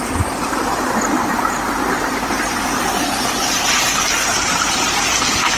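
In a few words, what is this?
ambient noise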